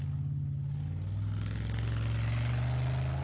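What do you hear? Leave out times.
Pickup truck engine revving hard as the truck spins donuts in deep snow.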